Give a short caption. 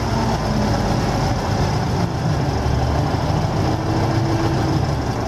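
Cummins N14 inline-six diesel of a 1988 Ford L9000 dump truck running steadily with the dump bed raised.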